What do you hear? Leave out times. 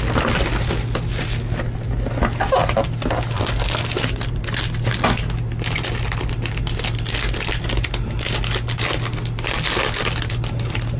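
Hands handling trading cards, with a couple of sharp clicks.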